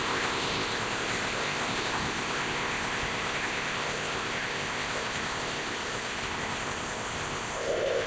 vancouver, grouse mountain, vivid fast stream